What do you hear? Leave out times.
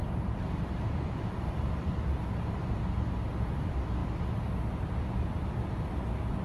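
Steady in-flight cabin noise of a Boeing 787-8 heard from a window seat beside the wing: the low rumble of its General Electric GEnx turbofan and the rush of airflow, with a faint steady tone over it.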